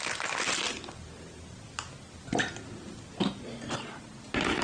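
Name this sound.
blender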